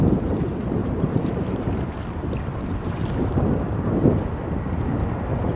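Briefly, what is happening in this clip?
Wind buffeting the microphone in uneven gusts, a low rumble.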